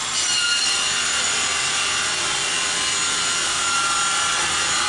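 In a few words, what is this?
panel saw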